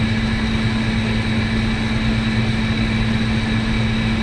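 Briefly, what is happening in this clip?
Steady hum and hiss of a lampworking bench torch burning, with glass rods being worked in its flame.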